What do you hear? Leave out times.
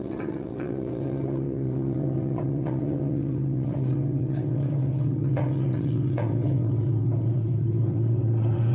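Semi-truck diesel engine idling steadily, with scattered short clicks and knocks over it.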